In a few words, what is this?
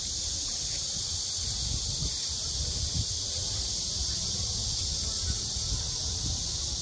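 cicadas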